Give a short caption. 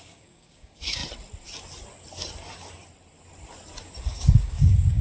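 Nylon tent fabric rustling and crinkling in short bursts as it is unfolded and handled.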